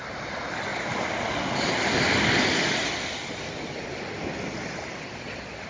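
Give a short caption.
Small sea waves breaking on a sandy beach.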